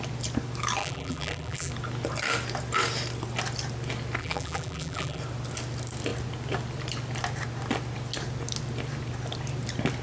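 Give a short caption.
Close-up mouth sounds of a person eating with her hands: chewing and crunching on fried sour fermented fish, with wet clicks and smacks coming in clusters, and a steady low hum underneath.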